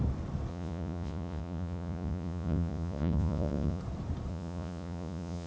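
Thunderstorm sound: a steady low rumble of rain and wind, with two louder low surges, one at the start and one a little past halfway.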